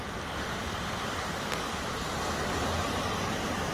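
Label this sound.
ocean waves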